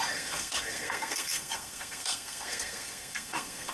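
Scattered light clicks and taps, about five or six, the loudest a little past the middle, as hands work the parts around a small petrol engine's carburettor and throttle linkage.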